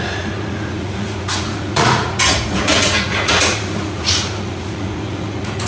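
A Miele front-loading washing machine being handled: one loud clunk about one and a half seconds in, then a few lighter clicks and knocks from its door and controls, over a steady low hum.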